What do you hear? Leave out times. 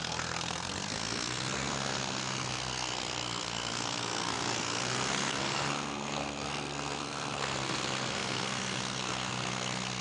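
Eicher 557 tractor's diesel engine running hard while hitched to a soil-laden trolley.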